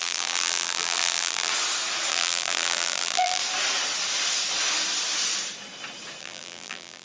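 Narrow-gauge steam locomotive blowing off steam from its open cylinder drain cocks as it moves off, a loud steady hiss. The hiss drops suddenly about five and a half seconds in and then fades away.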